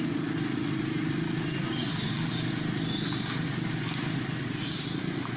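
Steady low engine drone of a motor vehicle running, with a few faint ticks about one and a half and three and a half seconds in.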